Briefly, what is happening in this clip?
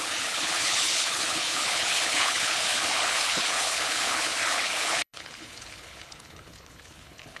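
Sliced onions and green chilies sizzling as they fry in hot oil in a steel wok.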